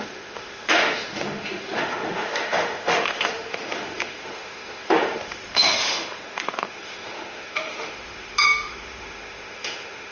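Metal forceps clinking and scraping against a plastic tube and a glass Petri dish: a scattered series of sharp taps and rustles, with one clear, ringing clink near the end.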